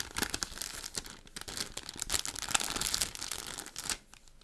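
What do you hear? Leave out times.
Thin clear plastic bag crinkling and crackling as it is pulled open and peeled off a silicone swim cap by gloved hands.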